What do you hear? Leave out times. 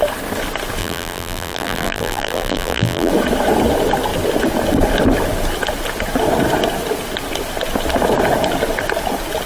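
Water heard underwater, muffled gurgling and bubbling around the camera.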